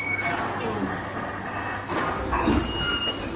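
Electric commuter train slowing at a station platform, its brakes and wheels squealing in several thin high tones over the running rumble.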